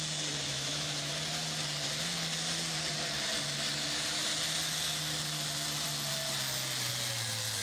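Case IH 7210 Pro Farm pulling tractor's diesel engine running hard under load as it drags the pulling sled. It holds a steady pitch, then the revs sag and the pitch drops near the end.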